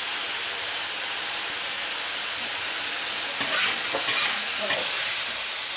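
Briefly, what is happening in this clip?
Shredded cabbage and vegetables stir-frying in a large wok: a steady loud sizzle, with a long metal spatula scraping and tossing the food against the wok now and then.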